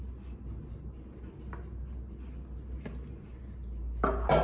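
A silicone spatula scraping cake batter out of a stainless steel mixing bowl, soft and quiet at first, then a few loud knocks and clinks of the spatula against the metal bowl near the end. A low steady hum sits underneath.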